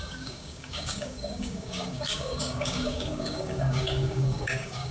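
Baby pig-tailed macaque chewing guava: scattered wet smacks and sharp clicks, irregularly spaced, over a low room rumble.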